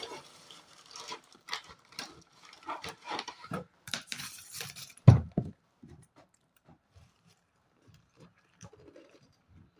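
Crinkling of a cornflakes packet and clicks of a spoon against a steel bowl of milk, with a sharp thump about five seconds in; after that only faint scattered ticks.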